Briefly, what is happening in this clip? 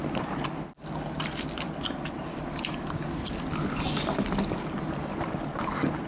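Close-miked chewing and mouth sounds of two people eating spiced rice pulao with gravy by hand, a run of many small clicks over low room tone.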